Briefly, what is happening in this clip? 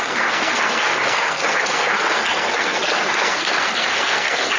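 A room full of people applauding, a steady wash of hand clapping.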